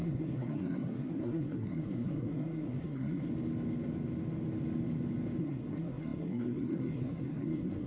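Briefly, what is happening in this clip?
Cabin noise of an airliner climbing after takeoff, heard from a seat beside the wing: the turbofan engines' steady loud drone.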